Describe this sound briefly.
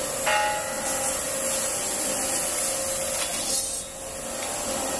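Vertical metal-cutting bandsaw running with a steady hum and blade hiss, cutting a brass rod into short pins.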